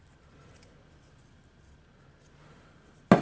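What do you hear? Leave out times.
Hands handling a sheet of crinkly paper while dispensing and stirring two-part epoxy with a wooden stick: rustling, scraping and small clicks.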